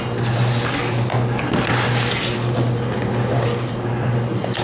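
Trading cards being gathered into a stack and set aside by hand: faint sliding and shuffling with a few light taps.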